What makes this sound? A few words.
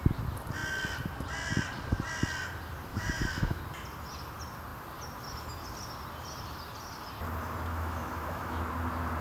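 animal call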